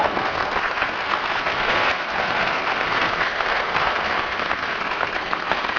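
Live studio audience applauding steadily for several seconds after a punchline, on a 1950 radio broadcast recording with its dull, narrow sound.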